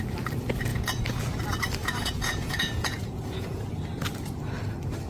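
Light clinks and clicks of small hard objects, several in the first three seconds and sparser after, over a steady low background.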